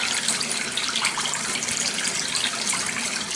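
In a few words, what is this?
running water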